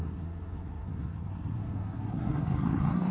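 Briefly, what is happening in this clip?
Harley-Davidson Heritage Softail's Milwaukee-Eight V-twin, breathing through fishtail exhaust tips, pulling under hard acceleration.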